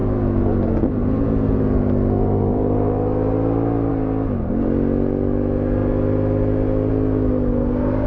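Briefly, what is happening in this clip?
Aprilia Tuono 1000R's 60-degree V-twin engine, heard from a camera on the bike, revving up and falling back again and again as the rider accelerates and rolls off through the bends, with several sharp drops in pitch.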